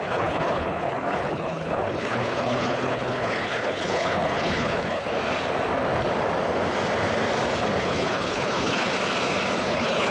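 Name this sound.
truck engine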